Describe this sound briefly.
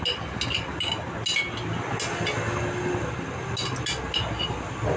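A spoon clinking and scraping against a plastic ghee jar and the rim of an aluminium pressure cooker as ghee is spooned into the hot oil: a scattering of sharp, separate clinks.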